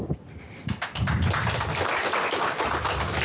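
Audience applauding: a scattered, moderately quiet clapping that starts about half a second in.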